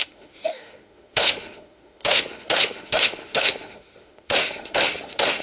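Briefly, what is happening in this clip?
Rapid pistol fire from an Open Division race gun with a red-dot sight.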